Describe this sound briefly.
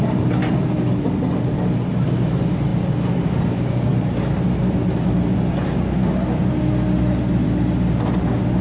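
Kobelco SK200 hydraulic excavator's diesel engine running steadily while it digs, with a few sharp clanks from the bucket and arm scattered through.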